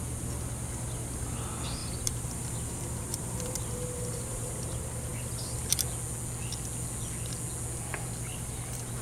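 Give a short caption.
Scattered short metal clicks and taps from a ratcheting combination wrench and bolt being worked by hand, over a steady low hum and a steady high hiss.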